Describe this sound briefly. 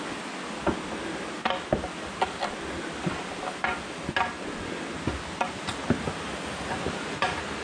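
Steady rushing hiss of a mountain stream.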